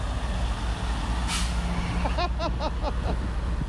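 Wind buffeting the microphone with a steady low rumble. About one and a half seconds in, a semi truck's air brakes give a short, sharp hiss of released air. A few brief high-pitched squeaks follow.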